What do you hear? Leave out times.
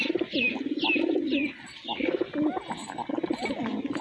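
Male domestic pigeons cooing, several low rolling coos one after another through most of the stretch.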